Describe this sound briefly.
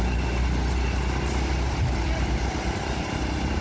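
Diesel engines of heavy construction machinery running steadily, with a hydraulic excavator working in the foreground and road traffic passing.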